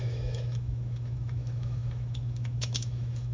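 A key being worked in a challenge lock's cylinder: a faint metallic scrape as it goes in, then a few sharp clicks a little past halfway as it is turned. The key turns a little tight.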